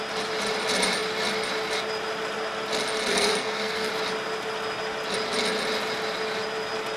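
Metal lathe running with a steady hum while a tool bit takes a facing cut on a spinning flywheel hub. The cutting noise rises in short surges several times as the tool is fed in, strongest about three and a half seconds in.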